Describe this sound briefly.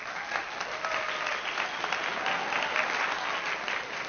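Crowd applauding.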